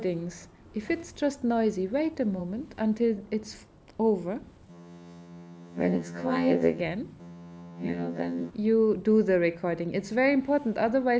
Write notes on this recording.
...we discover that the issue of getting water for the family will be an issue not easily understood by listeners from places where water flows continuously from taps... so we asked Lucia to try again, focusing just on the issue of water... the workshop was convened by Zubo Trust, Zubo Trust is a women’s organization bringing women together for self-empowerment.